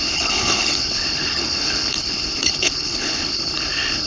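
Steady high insect chorus. Around the middle, two sharp clicks about half a second apart, the second the louder, with a faint third just after: a hand-made metal digger striking stones while loosening hard, rocky soil around a ginseng root.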